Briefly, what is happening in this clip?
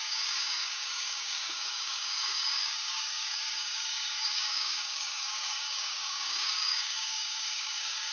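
Xiaomi Mi Robot Vacuum Mop Essential running on a tile floor: a steady high-pitched whir of its suction fan and brushes.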